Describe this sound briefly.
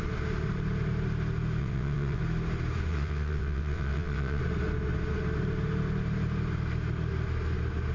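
Motorcycle engine running steadily under way at a cruising speed, its low note shifting slightly now and then.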